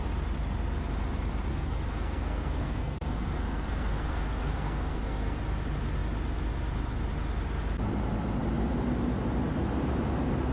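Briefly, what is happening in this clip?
Cummins diesel of a Kenworth K200 cabover running at low revs while reversing a double set of trailers.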